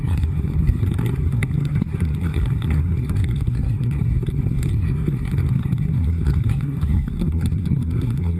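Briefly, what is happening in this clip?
Mountain bike rolling on a gravel road, heard through a camera mounted by the front wheel: a steady low rumble of tyre noise and wind on the microphone, with a few sharp knocks from bumps along the way.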